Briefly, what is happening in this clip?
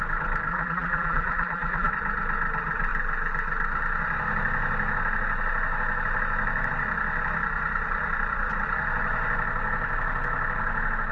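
Branson compact tractor's diesel engine running steadily, heard close up from the front loader frame while the loader works.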